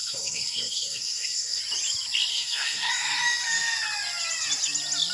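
A rooster crows once, a single long call starting about three seconds in, over a steady high drone of insects.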